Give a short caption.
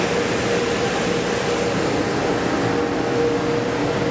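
Steady hum and hiss inside a passenger car of an E655-series train, with a faint steady mid-pitched tone through it.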